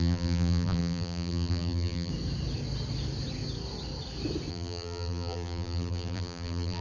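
Insects calling steadily in a high, even drone, with a low rumble that is loudest over the first two seconds and then eases.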